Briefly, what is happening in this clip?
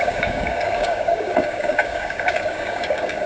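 Underwater sound in a pool: a steady hum with sharp clicks and knocks from underwater hockey sticks striking the puck and the pool floor.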